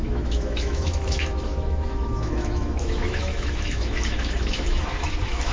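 Water running and splashing inside a Hoshizaki ice machine's water section, over a steady low hum.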